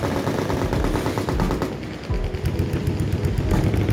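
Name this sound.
machine gun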